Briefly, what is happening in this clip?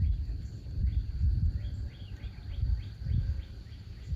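Wind buffeting the microphone in irregular low rumbles.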